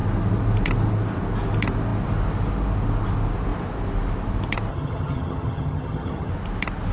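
Four sharp computer mouse clicks, spaced irregularly over several seconds, over a steady low hum.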